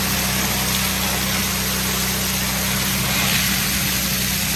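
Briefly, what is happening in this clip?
A motor runs with a steady low hum under loud rushing noise.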